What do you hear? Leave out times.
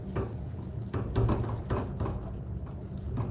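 Wooden chopsticks clicking and scraping against a small wok as eggs and onion are stirred.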